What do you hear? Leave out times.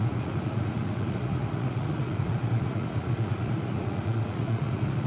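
Steady low mechanical hum with a hiss over it, unchanging throughout.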